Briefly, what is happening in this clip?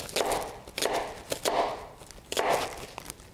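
Chef's knife chopping a raw onion on a plastic cutting board: a series of uneven, crisp knife strikes against the board as the onion is cut through.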